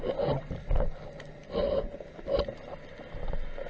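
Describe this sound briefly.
Underwater sound around a spearfisher: muffled knocks and rushes of water or bubbles as the diver moves.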